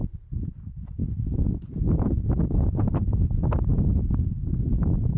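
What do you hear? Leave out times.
Rumbling, rustling noise on a handheld microphone outdoors.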